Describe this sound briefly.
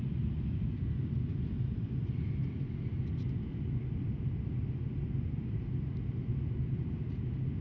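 Airliner cabin noise in flight: a steady low rumble of engines and airflow.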